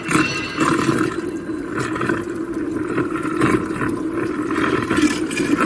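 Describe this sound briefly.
RX-10L lab vacuum homogenizer mixer running with water in its stainless steel main vessel. It gives a steady motor hum under a rough rush of churning, splashing water.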